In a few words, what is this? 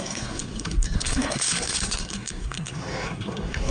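handling noise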